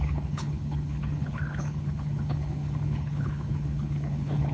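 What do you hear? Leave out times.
A steady low mechanical hum with rumble beneath it, with faint scattered chirps and clicks over it.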